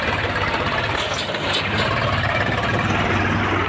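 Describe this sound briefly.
Swaraj 735 FE tractor's three-cylinder diesel engine running steadily while hauling an overloaded trolley of soil.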